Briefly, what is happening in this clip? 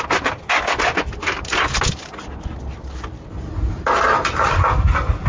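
A cardboard shipping box being torn open and pulled apart by hand: irregular crackling, rustling and tearing of cardboard, with scattered knocks as the new sheet-metal rocker panels are handled.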